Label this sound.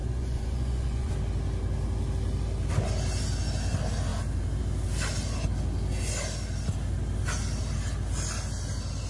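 carpet extractor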